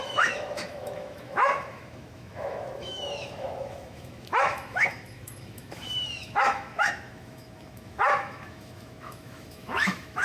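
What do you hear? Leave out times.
A dog barking.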